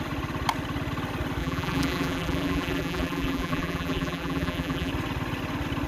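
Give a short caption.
A vehicle engine idling steadily, a low even engine hum.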